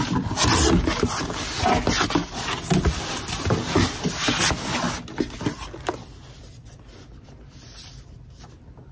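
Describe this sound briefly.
Packing tape being peeled and torn off a cardboard box.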